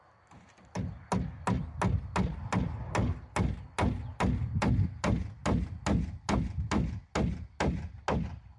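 A hand hammer striking in a steady, rapid series of about twenty blows, nearly three a second, starting about half a second in and stopping shortly before the end.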